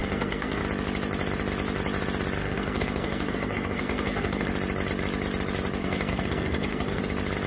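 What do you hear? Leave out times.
A Stihl brush cutter's small two-stroke engine idling steadily.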